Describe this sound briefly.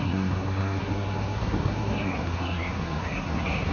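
Steady low hum of distant city traffic.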